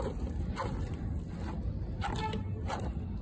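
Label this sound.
animal movement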